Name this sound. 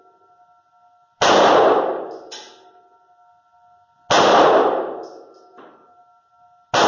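pistol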